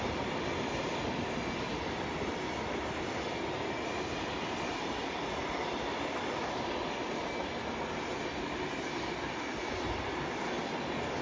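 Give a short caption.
Freight train rolling across a level crossing, its wagons rumbling and clattering in a steady roar.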